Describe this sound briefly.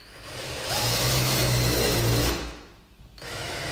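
Cordless drill spinning a countersink bit into a wooden stop, countersinking two screw holes.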